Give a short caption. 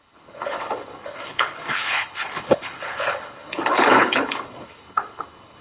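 Steel piano string being handled while a grand piano is restrung: the wire rubs and scrapes and clicks lightly against the plate and tuning pins.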